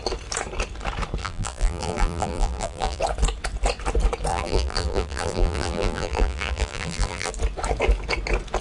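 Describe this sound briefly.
Close-miked chewing and biting of a boiled giant octopus tentacle: a dense, continuous run of wet mouth clicks and smacks.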